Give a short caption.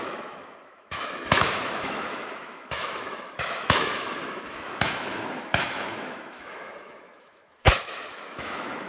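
Shotguns firing at driven game birds flying high overhead: a long, uneven run of shots from several guns, some loud and near, some fainter, often two in quick succession.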